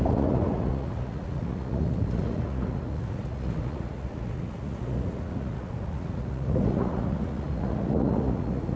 Teufelsberg, wind in the dome
abandoned listening station at Teufelsberg. Continuous wind decays the structure of the geodesic dome